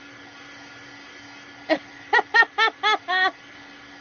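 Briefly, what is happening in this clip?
Handheld heat tool blowing steadily, drying freshly applied chalk paste.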